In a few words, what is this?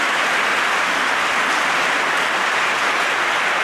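applause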